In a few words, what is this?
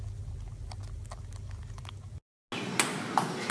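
table tennis ball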